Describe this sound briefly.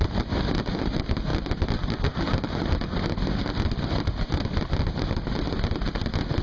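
Fireworks finale barrage at close range.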